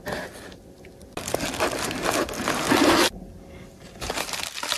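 Plastic bubble wrap crinkling as a wrapped package is lifted out of a cardboard box and handled: a brief rustle at the start, a louder stretch of crinkling for about two seconds from the middle, then softer crinkling near the end.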